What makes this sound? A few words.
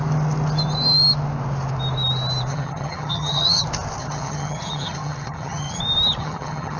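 bird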